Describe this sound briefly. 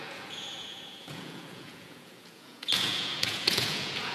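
Volleyball being served, passed and set: sharp slaps of hands on the ball at irregular intervals, each ringing out in a large gymnasium's echo.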